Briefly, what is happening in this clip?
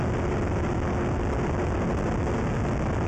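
Snowmobile engine running at a steady trail-cruising speed, its note drifting only slightly. It is largely buried under loud, constant wind noise on the mounted camera's microphone.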